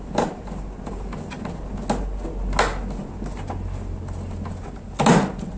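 Light clicks and taps of a small screwdriver and screws on a laptop's plastic bottom case while the case screws are driven in, a few scattered clicks with a sharper knock a little after four and a half seconds in.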